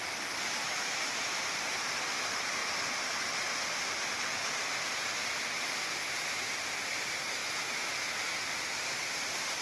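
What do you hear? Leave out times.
Whitewater rapids of a swollen river rushing over rock ledges: a steady, even rush of water that does not change. The river is running high and swift after heavy rain.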